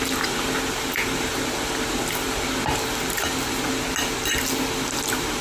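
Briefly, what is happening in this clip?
Eating sounds: a metal fork clicking against a plate several times as it picks up mashed potatoes, with soft wet squishing from the food and mouth.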